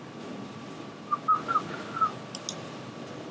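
A person softly whistles a few short notes, then a computer mouse clicks twice in quick succession.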